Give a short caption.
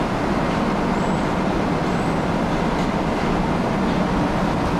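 Steady running noise of a 300 series Shinkansen standing at the platform, its onboard equipment whirring at an even level.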